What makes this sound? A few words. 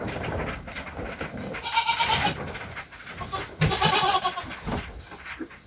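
goat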